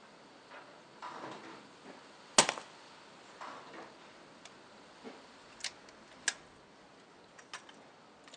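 A single sharp shot from a moderated Daystate Red Wolf pre-charged pneumatic air rifle about two and a half seconds in, as a rat at a hole in the silage is shot. A few fainter sharp clicks follow later.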